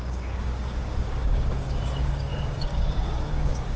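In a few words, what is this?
ambience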